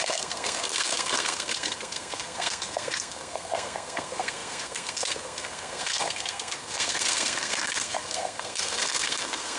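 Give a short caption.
Knife carving a small pumpkin: faint, irregular crunching and scraping as the blade cuts through the rind, with small clicks throughout.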